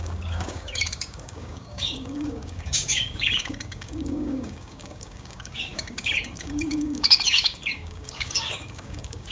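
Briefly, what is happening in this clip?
A flock of budgerigars chattering and chirping.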